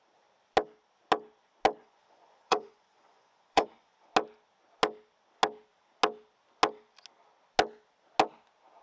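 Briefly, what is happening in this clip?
A blade chopping a notch into a round wooden pole.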